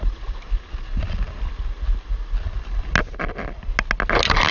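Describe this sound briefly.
Sharp irregular clicks of metal fishing forceps (pincers) bouncing against the GoPro's plastic case, mixed with crunching footsteps on a gravel creek bank, over a low rumble.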